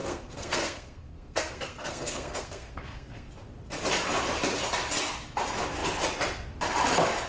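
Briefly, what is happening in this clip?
Metal cutlery clattering and clinking as someone rummages through a utensil drawer for a spoon, in several spells of jangling with short pauses between.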